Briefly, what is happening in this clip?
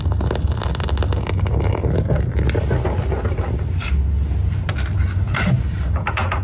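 Small alcohol flames burning in a row of porcelain crucibles.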